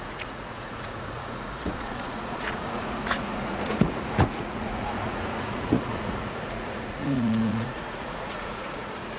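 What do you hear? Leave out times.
Mercedes-Benz convertible's power soft top closing: the roof mechanism runs steadily as the fabric top rises over the cabin.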